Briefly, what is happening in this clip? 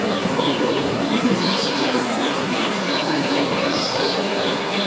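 Birds chirping and waterfowl calling over a steady hum, with a fast, faint ticking in the later part.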